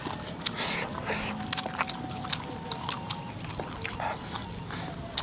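Close-up eating sounds: a run of short mouth clicks and smacks with brief bursts of hiss, from chewing spicy tofu and rice.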